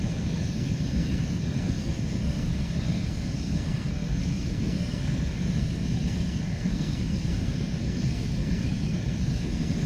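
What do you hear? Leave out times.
Freight train of container-carrying flat wagons rolling past, its wheels on the rails making a steady rumble with no distinct wheel clicks.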